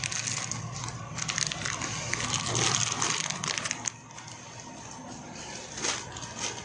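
Plastic instant-noodle packets crinkling and rustling as they are handled and taken off the shelf, busy for about four seconds, then quieter with a couple of short rustles near the end.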